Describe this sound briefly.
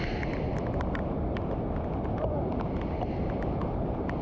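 Brown floodwater pouring over a low weir into a pool: a heavy, steady rush of water.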